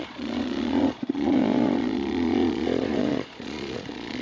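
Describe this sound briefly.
Dirt bike engines revving hard under load on steep climbs, the pitch rising and falling constantly with the throttle, with several brief cut-offs as the throttle is chopped.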